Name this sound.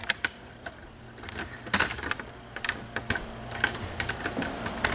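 footsteps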